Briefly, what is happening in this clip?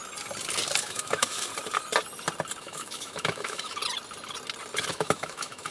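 Scattered clicks, taps and rustles of a worker handling tools, buckets and a roll of uncoupling membrane on a bathroom floor.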